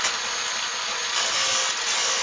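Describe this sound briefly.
Lathe running while a metal-spinning tool is pressed against a thin 24-gauge brass banjo tone ring turning on it, rubbing and scraping the brass into shape.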